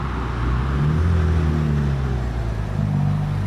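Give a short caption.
Turbocharged four-cylinder engine of a Mitsubishi Lancer Evolution VI Tommi Mäkinen Edition.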